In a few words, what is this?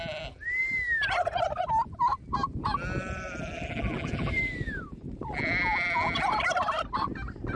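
turkey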